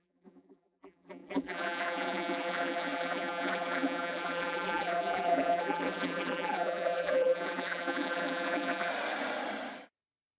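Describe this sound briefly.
Electric router motor running steadily while its bit bores into a stack of glued wooden discs, with a steady high whine and a pitch that wavers briefly under load in the first run.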